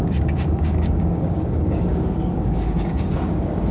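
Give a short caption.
Graphite pencil scratching across drawing paper in short shading strokes that come in bunches, over a steady low hum.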